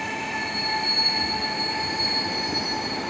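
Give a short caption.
A Koleje Dolnośląskie 48WEc (Newag Impuls) electric multiple unit starts pulling out of the station. Its electric drive whines in several steady high tones that grow louder as it gathers speed.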